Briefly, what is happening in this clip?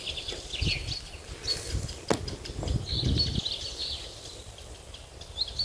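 Fledged Eurasian wryneck young giving their begging call.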